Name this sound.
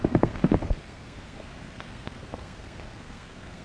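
horse hooves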